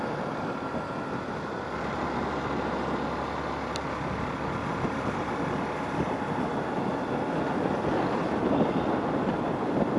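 Motorcycle riding along at a steady speed, heard from a camera mounted on the bike: steady engine and wind noise. The sound cuts out for a moment near the end.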